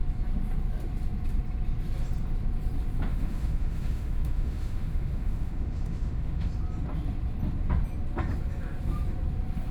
Wuri District, Taichung - Local Train
from Wuri Station to Chenggong Station, Binaural recordings, Zoom H4n+ Soundman OKM II